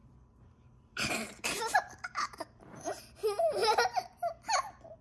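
A child laughing in a string of breathy, broken bursts, starting a little over half a second in.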